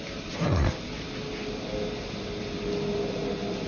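A brief muffled thump under a second in, then a faint steady hum of one even pitch under the outdoor background.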